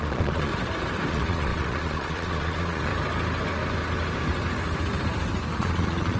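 Diesel engines of hydra pick-and-carry cranes running steadily at close range while the cranes take up the weight of a wheeled excavator for the lift.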